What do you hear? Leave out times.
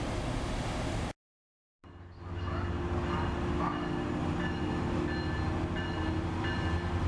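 Amtrak passenger train rolling past the platform, a steady rumble of wheels on rail.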